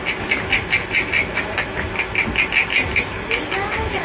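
A wooden stir stick scraping round a small plastic cup while it mixes epoxy resin with white pigment paste: quick, even scraping strokes, about four or five a second.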